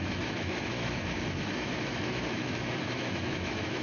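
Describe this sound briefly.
Countertop blender motor running steadily at high speed, churning a thick mix of nuts, oats, milk and water in the jar.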